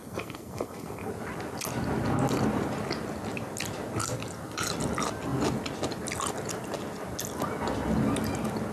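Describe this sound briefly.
Close-miked eating of white bean stew and rice: a metal spoon clinking and scraping in the dish, and wet chewing with many small mouth clicks, in several spells of fuller chewing.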